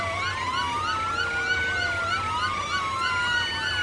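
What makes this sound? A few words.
siren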